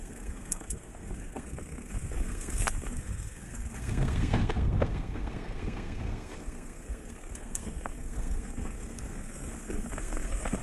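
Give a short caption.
Wind buffeting the camera microphone, with the rattle and knocks of an electric mountain bike rolling over rocky singletrack.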